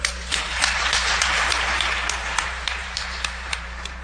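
Audience applauding. One person's claps stand out sharply at about three a second over the general clapping, and the applause dies away near the end.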